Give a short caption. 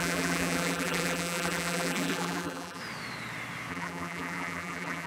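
GM 6.5-litre turbo-diesel V8 running at raised revs with a high turbo whistle.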